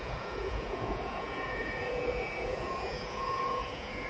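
Factory air-treatment system running: a steady mechanical drone from its exhaust fan and dust collector, with a faint whine held on a few steady notes.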